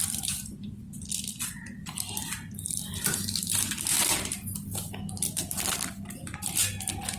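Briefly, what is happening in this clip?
Plastic sheet and aluminium foil crinkling in irregular rustles as rice-flour dough balls are pressed flat between the sheets with a steel tumbler and the top sheet is peeled away, with occasional light clinks of the steel tumbler.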